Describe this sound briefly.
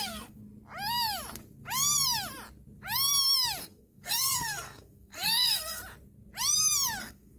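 Very young kitten mewing (crying) over and over, short high calls that rise and fall in pitch.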